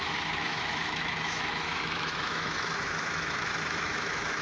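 Massey Ferguson tractor's diesel engine running at a steady speed, with no change in pitch or load.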